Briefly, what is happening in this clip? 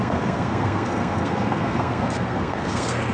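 Steady rush of street traffic noise with no distinct events.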